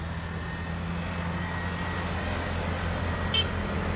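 A motor vehicle's engine running steadily, with a low hum that grows slowly louder. There is a brief click about three and a half seconds in.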